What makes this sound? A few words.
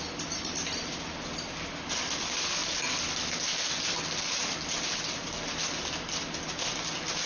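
plastic wrapper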